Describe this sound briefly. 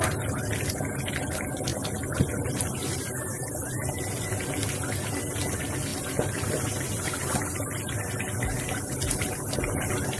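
Meat curry masala simmering in a nonstick frying pan, a steady low bubbling.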